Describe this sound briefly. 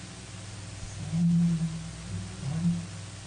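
A man talking, his voice muffled so that mostly its low pitch comes through.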